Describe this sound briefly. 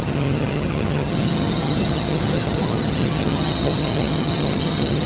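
Radio-controlled model heavy-haulage truck driving.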